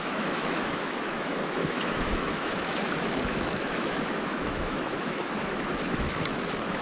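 Creek water rushing steadily, the even hiss of a tributary stream running high.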